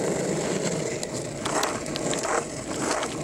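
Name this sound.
longboard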